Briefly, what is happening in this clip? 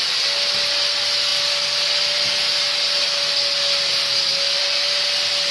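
Power drill spinning a flap sander wheel against a plywood edge: a steady motor whine under a loud, even sanding hiss, held at constant speed throughout.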